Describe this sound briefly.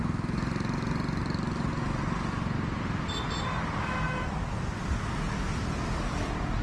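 Steady roadside traffic rumble of passing motorbikes and cars, with a few short high horn toots.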